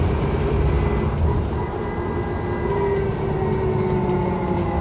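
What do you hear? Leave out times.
Transbus Trident double-decker bus heard from inside while under way, its diesel engine and driveline running hard with a heavy low rumble. A whine rises and falls in pitch as the bus speeds up and slows.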